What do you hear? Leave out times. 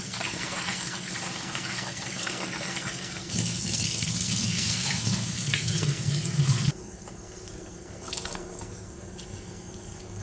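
Tap water running into a steel sink while pieces of fish are rinsed by hand in a plastic tub, with scattered clinks and knocks of kitchen utensils.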